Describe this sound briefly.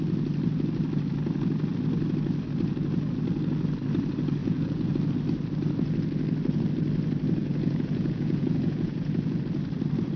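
The Spirit of St. Louis's single radial aircraft engine running steadily on the ground with a continuous low rumble, warming up before takeoff.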